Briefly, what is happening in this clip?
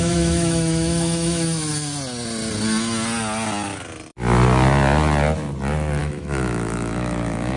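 Dirt bike engines revving hard under load, the pitch surging and dropping as the bikes labour up a steep hill climb.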